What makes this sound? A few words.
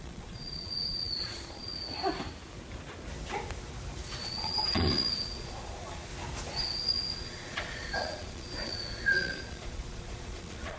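dog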